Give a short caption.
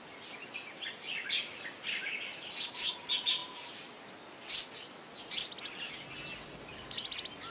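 A steady, fast-pulsing high insect trill.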